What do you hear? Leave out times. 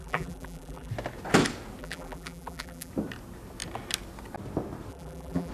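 Footsteps and an office swing door being pushed open.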